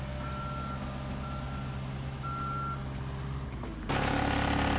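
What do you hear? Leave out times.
Case SR150 skid steer loader's diesel engine running steadily under load as the loader arms and bucket work.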